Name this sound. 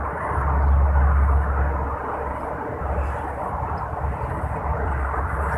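ambience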